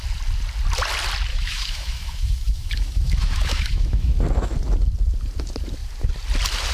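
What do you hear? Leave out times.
Wind buffeting the microphone with a heavy, steady low rumble.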